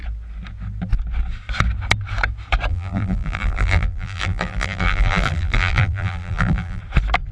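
Handling noise on the camera: close rubbing and many sharp knocks and clicks over a heavy low rumble, starting suddenly and stopping near the end.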